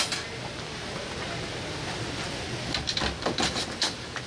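Scattered sharp clicks and knocks of handling, one about a quarter second in and a quick run of them between three and four seconds in, over a steady hiss.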